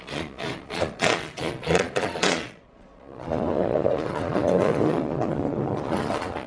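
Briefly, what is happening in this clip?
Hand-tool work on the car's underside: a rapid run of about ten short strokes.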